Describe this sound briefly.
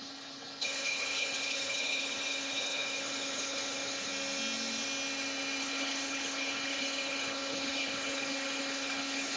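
X-Carve CNC router spindle running with a steady hum.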